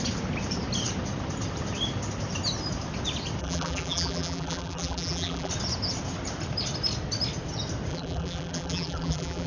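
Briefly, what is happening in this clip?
Many small songbirds chirping and singing: a busy scatter of short, high chirps, over a steady low rumble.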